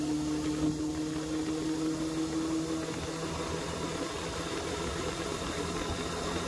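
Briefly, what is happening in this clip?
Suzuki Bandit 600's inline-four engine running at a steady pitch that creeps slowly upward.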